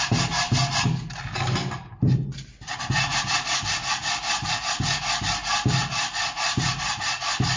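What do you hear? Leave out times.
Utility knife blade scraping old foam and sealant off wooden speaker back panels in short, irregular strokes.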